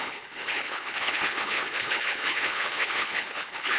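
Corn flakes pouring from their plastic packet into a plastic freezer bag: a dense, crackling rustle of flakes pattering onto each other, mixed with the crinkle of the plastic.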